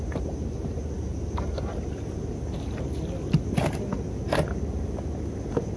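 Steady low rumble in a small boat on the water, with a few sharp knocks and clicks about three to four and a half seconds in as a small grouper is taken off the hook.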